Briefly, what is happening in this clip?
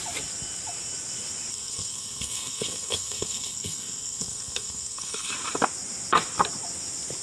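Steady high-pitched chirring of insects.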